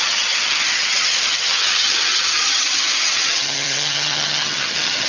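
Steady hiss of rain and wet-road traffic on a city street, with a vehicle's engine humming past from about three and a half seconds in.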